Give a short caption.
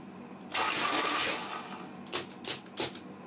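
Lagomarsino Numeria 8723 electro-mechanical calculator adding a string of numbers: a few sharp clicks as the keys are pressed.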